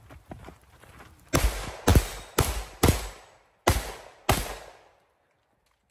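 Six gunshots, each followed by a short echo: four about half a second apart, then a brief pause and two more. A few faint clicks come before the first shot.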